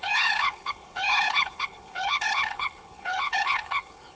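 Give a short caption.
A pair of common cranes calling.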